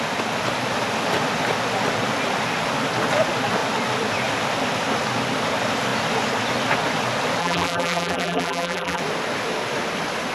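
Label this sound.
birds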